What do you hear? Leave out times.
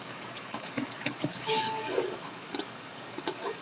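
Typing on a computer keyboard.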